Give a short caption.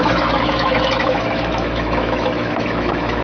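Water in a 40-gallon fish tank trickling and splashing, with many small sharp drips and splashes over a steady low hum.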